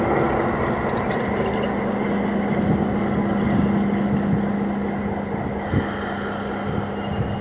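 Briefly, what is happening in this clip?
EMD GP7 diesel-electric locomotive's 16-cylinder 567 engine running under load as it moves a heavyweight baggage car, with the car's steel wheels rumbling over the rails.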